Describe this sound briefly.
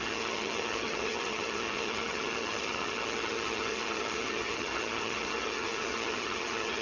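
Countertop blender motor running steadily at a constant pitch, pureeing hot soup until smooth.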